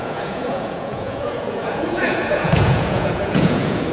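Live futsal play in a sports hall: shoes squeaking on the court floor, voices of players and spectators, and a couple of heavy ball thuds near the end, all with hall echo.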